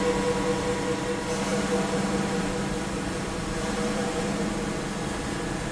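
A quiet droning passage in a black metal recording: several sustained low tones held under a noisy hiss, slowly fading.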